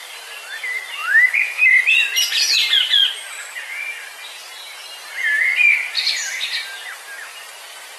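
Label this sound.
bird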